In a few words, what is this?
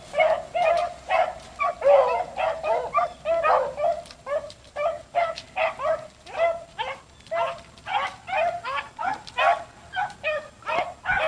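hound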